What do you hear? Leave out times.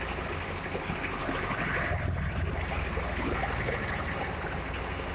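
Diesel-engined mobile wood chipper running loudly, its engine holding steady under a constant crackle of branches being fed in and chipped.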